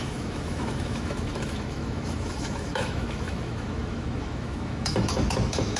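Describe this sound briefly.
Wire whisk beating chocolate batter in a stainless steel bowl, the metal wires clinking against the bowl.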